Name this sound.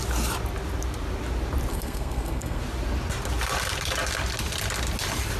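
plastic bag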